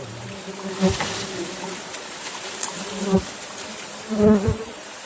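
A swarm of bees buzzing around the microphone, single bees flying close past so the hum rises and falls in pitch and loudness, loudest about four and a half seconds in.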